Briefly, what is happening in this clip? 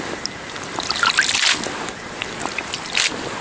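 Wet water weeds being hauled by hand out of a hole in the ice and dropped onto the ice: three short wet swishes and splashes, with light dripping and small ticks of water between.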